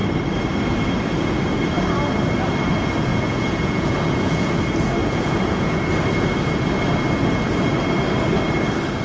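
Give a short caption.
Steady airport ambience heard from behind thick glass: an even low rumble with a constant high-pitched hum.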